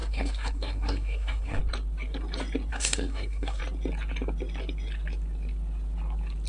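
A person chewing a mouthful of rice stir-fry with the mouth closed: soft, quick wet mouth clicks over a faint, steady low hum.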